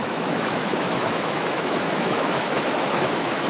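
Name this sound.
river rapids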